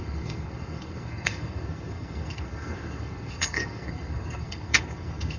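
Light clicks and taps of small metal tools and thread being handled at a bench vise during thread wrapping, with a sharper click about four and a half seconds in, over a low steady hum.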